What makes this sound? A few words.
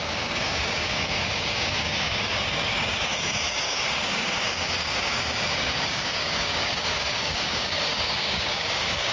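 steam locomotive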